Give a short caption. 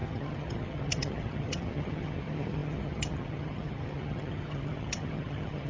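Steady low rumble of wind and surf.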